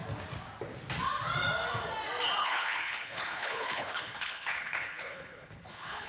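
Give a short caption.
Floorball players calling and shouting to each other, echoing in a large sports hall, with repeated sharp clacks of sticks striking the plastic ball and each other.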